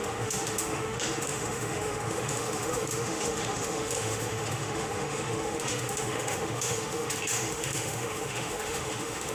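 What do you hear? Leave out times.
Two eggs frying in hot oil in a nonstick pan on a gas burner, cooked until fairly crisp: a steady sizzle over a low hum.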